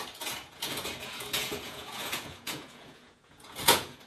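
Metal roller-ball shower curtain hooks clattering and scraping as they slide along a curved stainless steel shower rod, in an irregular run of clicks and rasps, with one loud sharp clack just before the end.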